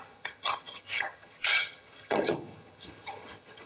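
Wooden frame segments handled and butted together on a metal saw table while they are test-fitted: a string of light wood knocks and brief scrapes, the sharpest right at the start and fainter ones near the end.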